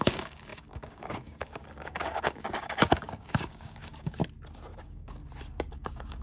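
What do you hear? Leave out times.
A trading-card pack's wrapper being torn open and crinkled, with rustling and sharp clicks of the cards and packaging being handled, in several spells.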